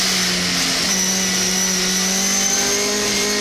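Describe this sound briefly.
Racing pickup truck's engine heard from inside the cockpit at race speed.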